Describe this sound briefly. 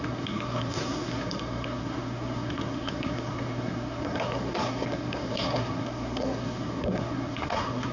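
Scattered light clicks and taps of a carton and a plastic straw against a tumbler as almond milk is poured in and stirred.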